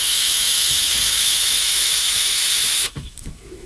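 A draw of about three seconds on an iJoy Capo 216 squonk mod and its rebuildable atomiser: a steady hiss of air pulled through the atomiser as the stainless steel coils vaporise e-liquid, stopping abruptly, with a few faint clicks after. The coils are fired in temperature-control mode at 75 W and 477°F, a setting that gives a weak hit.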